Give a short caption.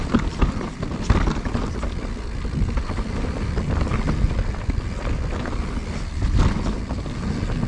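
2021 Giant Reign Advanced Pro 29 full-suspension mountain bike descending a dirt and rock trail at speed, heard from a chest-mounted action camera: a steady rush of tyre and wind noise with the bike rattling and knocking over roots and stones.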